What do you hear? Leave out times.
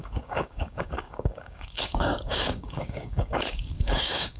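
A person eating creamy stir-fried instant noodles close to the microphone: several loud slurps spread through the stretch, with wet chewing and mouth sounds between them.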